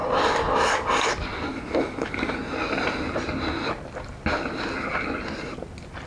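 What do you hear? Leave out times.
A person eating rice with egg from a bowl with chopsticks, close to the microphone: mouthfuls taken in and chewed, with breathing through the nose, in three bouts.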